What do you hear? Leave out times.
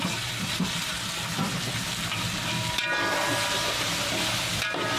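Meat frying and sizzling in a large aluminium cooking pot, with a metal ladle stirring, clicking and scraping against the pot.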